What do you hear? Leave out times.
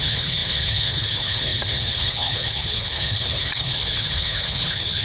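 Steady high-pitched insect chorus, with a steady low rumble underneath and a few faint clicks.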